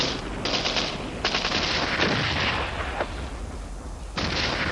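Battle sounds on a war-footage soundtrack: dense, rapid gunfire that changes abruptly a few times.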